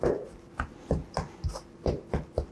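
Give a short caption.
A stiff bowl scraper cutting butter into rice flour in a stainless steel mixing bowl, making a quick, irregular run of light knocks and scrapes against the bowl as it chops down through the butter.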